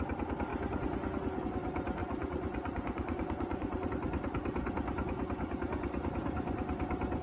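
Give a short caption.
Boat engine running steadily with a fast, even pulsing.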